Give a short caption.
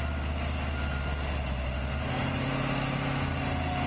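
Diesel engine of a CAT skid steer running under load as it pulls a mud-stuck Ford F250 flatbed on a tow strap.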